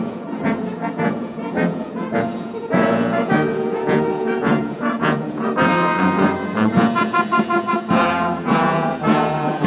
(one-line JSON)
{"title": "Amalienborg Royal marches, København Denmark - Changing of the Amalienborg Royal guards", "date": "2013-09-26 12:00:00", "description": "A marching band accompanies the changing of the Royal guard at Amalienborg palace in Copenhagen. Tascam DR-100 with built in uni mics.", "latitude": "55.68", "longitude": "12.59", "altitude": "8", "timezone": "Europe/Copenhagen"}